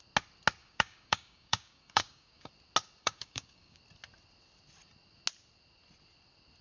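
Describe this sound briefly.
Wood being chopped.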